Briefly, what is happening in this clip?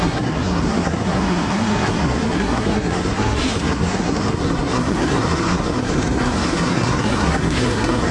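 Heavy wind noise buffeting the car-mounted camera microphone at highway speed, loud and steady. The car's engine note rises and falls faintly beneath it.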